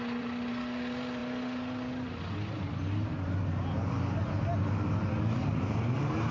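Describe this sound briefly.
Banger-racing car engines revving up and down.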